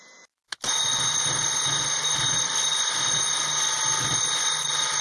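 Metal lathe running and taking a facing cut with a carbide-insert tool across the end of a steel workpiece. It is a steady whine with several constant high ringing tones over the cutting noise, starting about a second in after a short click.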